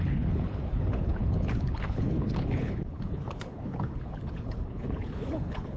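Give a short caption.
Wind buffeting the microphone on a kayak at sea in choppy water, with short sharp splashes and slaps of waves against the plastic hull.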